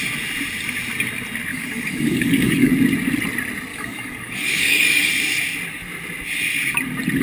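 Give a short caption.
Scuba diver breathing through an open-circuit regulator underwater. Each breath is a brief hiss on the inhale.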